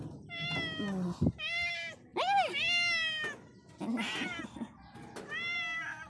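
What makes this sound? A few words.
cat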